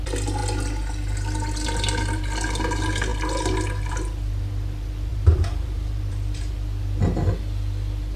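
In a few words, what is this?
water pouring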